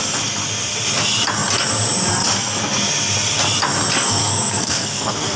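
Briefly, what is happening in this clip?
Automatic soap-wrapping machine running.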